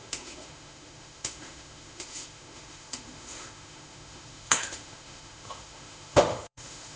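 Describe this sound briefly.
Flat metal spatula stirring and scraping small potatoes in thick masala gravy in a metal kadai, with irregular clicks and scrapes against the pan over a faint steady sizzle. The masala is frying down until the oil separates.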